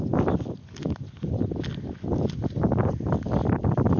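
Footsteps walking over grass and dry, cracked mud: an uneven run of steps.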